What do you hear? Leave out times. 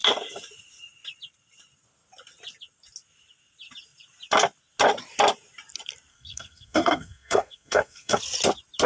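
Round stone pestle striking and crushing spices on a flat stone grinding slab.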